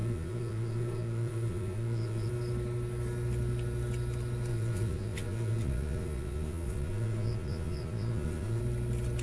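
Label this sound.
machine hum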